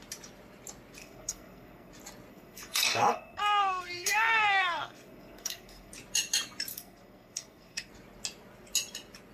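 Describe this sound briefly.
Metal spoons and forks clinking and scraping on ceramic plates while eating, in scattered short clicks.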